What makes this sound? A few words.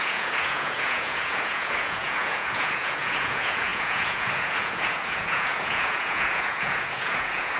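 applause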